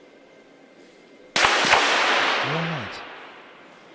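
.22 sport pistols firing: two sharp shots about a third of a second apart, one from each shooter, followed by a loud noisy tail that fades over about a second and a half.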